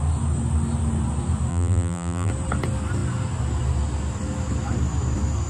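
A steady low rumble with a thin high whine, and two sharp clicks in quick succession about two and a half seconds in.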